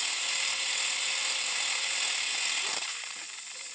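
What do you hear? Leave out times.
Dental implant handpiece drilling with a steady high whir and hiss, marking the implant site in the bone of a jaw model.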